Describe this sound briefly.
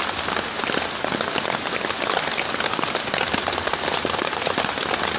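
Heavy monsoon rain pattering on tent fabric, heard from inside the tent: a dense, even patter of countless drops that keeps up without a break.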